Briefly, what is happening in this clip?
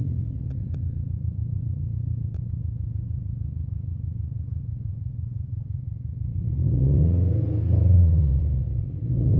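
Subaru WRX STI Type RA's turbocharged 2.5-litre flat-four engine heard at the exhaust tips.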